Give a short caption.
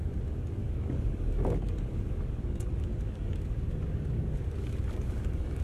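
Car driving on a wet road, heard from inside the cabin: a steady low rumble of engine and tyre noise with a hiss from the wet tarmac and a few light knocks.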